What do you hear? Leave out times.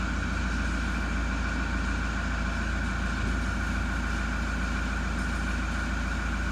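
A steady, unchanging mechanical drone with a deep low hum, like a motor or engine running at idle.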